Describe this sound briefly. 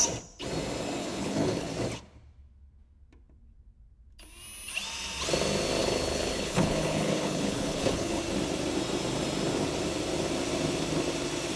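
Cordless drill running under load as it bores 3/16-inch holes through a snowmobile's tunnel.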